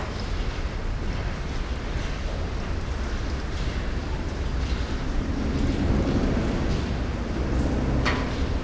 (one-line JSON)
{"title": "Muzej norosti, Museum des Wahnsinns, courtyard, Trate, Slovenia - light rain", "date": "2015-06-20 15:13:00", "latitude": "46.71", "longitude": "15.79", "altitude": "285", "timezone": "Europe/Ljubljana"}